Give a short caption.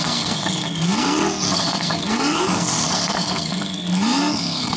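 Heffner twin-turbo first-generation Ford GT's 5.4-litre V8 idling.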